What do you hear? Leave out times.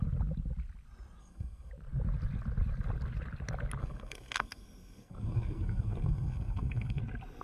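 Scuba diver's regulator breathing underwater.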